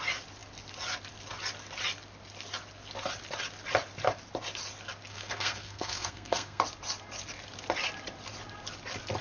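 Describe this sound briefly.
A metal spoon stirring and scraping a thick flour-and-water dough in a stainless steel bowl.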